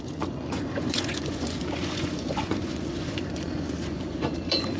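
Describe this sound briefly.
Gill net being hauled and picked over a wooden boat: light rustling and crackling of the net with four sharp knocks and taps, over a steady low hum.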